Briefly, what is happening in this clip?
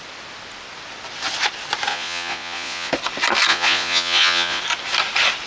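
Cardboard product box being handled and opened by hand.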